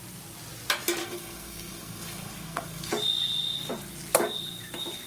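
A metal spoon stirring thick bread halwa with fried cashews and raisins in an aluminium pan, the spoon knocking against the pan about a second in, just after three seconds and again past four seconds. A steady low hum runs underneath, and a thin high steady tone comes in about three seconds in.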